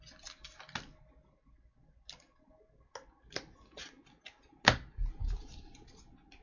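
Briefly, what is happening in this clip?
Trading cards and foil packs being handled and set down on a tabletop: scattered light clicks and taps.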